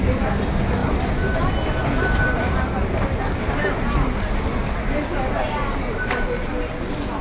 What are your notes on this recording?
Walking in the station, From the beginning of the platform, To go outside the station, Sony PCM D50+ Soundman OKM II